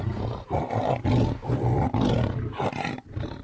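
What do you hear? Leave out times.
Tiger roaring: a sudden loud roar.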